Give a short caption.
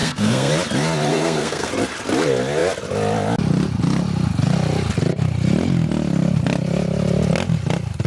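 Enduro dirt-bike engines revving hard and falling back again and again as the bikes claw up steep, rough slopes.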